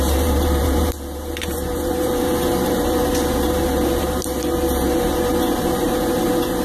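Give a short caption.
Steady low electrical hum, with a few small clicks.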